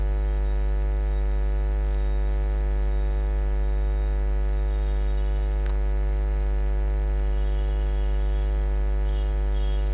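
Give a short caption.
Steady electrical mains hum with many even overtones and a thin high whine, picked up by the recording's microphone.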